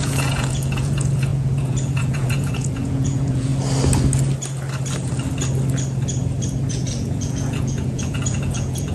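Fishing reel being cranked slowly, a light, even clicking of about three ticks a second as the line is brought in, over a steady low hum. A brief rustle about halfway through.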